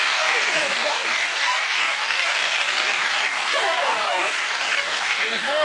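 Studio audience laughing and applauding: a steady wash of clapping and laughter, with a few voices rising over it now and then.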